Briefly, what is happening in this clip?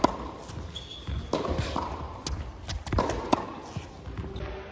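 Tennis ball rally in the service boxes on an indoor hard court.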